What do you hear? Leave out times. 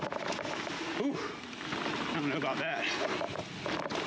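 Fezzari La Sal Peak full-suspension mountain bike ridden fast down a dirt trail.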